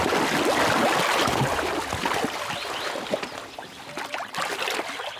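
Water splashing and churning as two male hippos fight, loudest over the first two seconds, then easing off to scattered splashes.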